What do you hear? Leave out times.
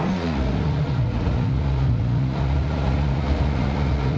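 Lada 2107 rally car's four-cylinder engine heard from inside the cabin, idling unevenly with small throttle blips.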